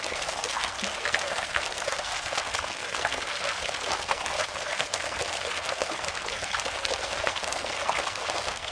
Sound effects > Natural elements and explosions
250710 20h25 Esperaza Place de la laïcité - NW edge -Close-up of Top of eastern tower fountain - MKE600
Subject : Recording the fountain from Place de la laicité in Esperaza. Here focusing on the top of the Eastern tower. Sennheiser MKE600 with stock windcover P48, no filter. Weather : Processing : Trimmed in Audacity.
field-recording, Aude, Sennheiser, MKE600, output, Juillet